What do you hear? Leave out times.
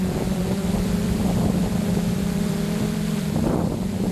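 Hexacopter's six brushless motors and propellers (DJI E310 propulsion) running with a steady hum over rushing wind and propeller wash, heard close up from the camera on board.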